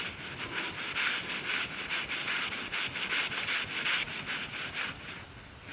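The shaft of an electric lassi churner's motor being turned back and forth by hand in its freshly cleaned and oiled bush. It makes a rhythmic rubbing about two or three times a second, which stops about five seconds in. Freed of hardened grease, the shaft now turns freely.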